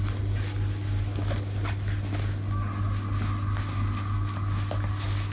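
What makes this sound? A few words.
hum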